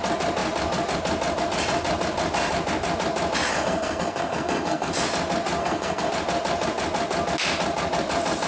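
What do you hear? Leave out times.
CNY E960 computerised embroidery machine stitching a design, its needle running in a rapid, steady clatter.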